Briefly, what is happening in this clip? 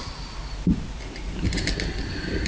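A Stampin' Seal Plus adhesive tape runner rolled along the back of a cardstock panel: faint rasping strokes, with a few sharp clicks and taps in between.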